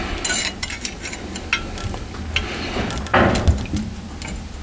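Light metal clicks and scrapes of pliers, a small coil snubber spring and a steel retainer plate against the side frame of a 1/8-scale freight car truck as the spring is pushed into its pocket, with a louder scrape a little past halfway.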